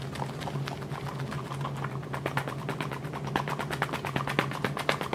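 A rapid run of light, evenly spaced clicks that grows faster and a little louder from about two seconds in.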